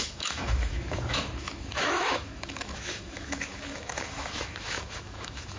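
Slim black nylon crossbody bag being handled: two sharp clicks just after the start as its plastic buckle is unfastened, a zipper pulled open about one and a half seconds in, then soft rustling and small clicks of the nylon fabric as the bag is opened.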